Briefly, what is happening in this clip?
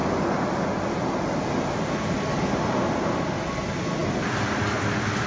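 HDPE film recycling washing line running: steady, loud machinery noise with water churning in the hot washing tank.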